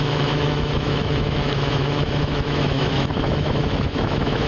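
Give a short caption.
Electric motors and propellers of an XAircraft X650 V8 multirotor in flight, heard close up from its onboard camera: a steady buzzing hum whose pitch wavers slightly as the motors change speed.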